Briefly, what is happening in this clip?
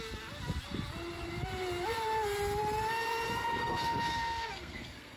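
32-inch Lizard deep-vee RC offshore boat running flat out across the water, its motor giving a high-pitched whine.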